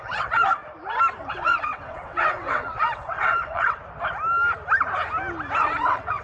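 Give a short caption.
Sled dogs barking and yelping in a loud, dense, unbroken chorus.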